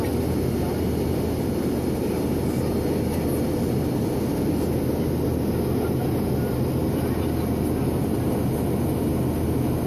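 Jet airliner cabin noise during climb-out after takeoff: a loud, steady, low drone of the engines and rushing air, with a constant hum underneath, heard from inside the cabin.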